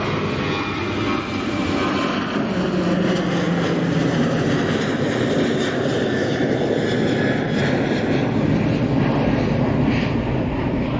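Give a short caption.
Boeing 737-800 jet airliner's two CFM56-7B turbofan engines at takeoff power.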